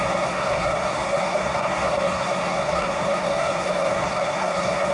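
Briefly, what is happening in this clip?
Hair dryer blowing steadily, drying a kitten's fur after its first shampoo.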